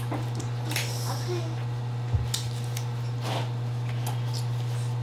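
Cooked crab legs being cracked and pulled apart by gloved hands: a scatter of short, sharp cracks and clicks, with one low thump about two and a half seconds in. A steady low hum runs underneath.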